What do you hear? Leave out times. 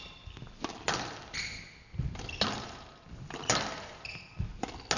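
A squash rally on a glass court: the ball is struck by rackets and hits the walls in a quick irregular series of sharp thuds, with short high squeaks from the players' shoes on the court floor between the shots.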